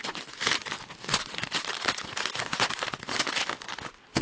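Plastic bubble-wrap pouch crinkling and crackling as it is handled and pulled open, with one sharper snap near the end.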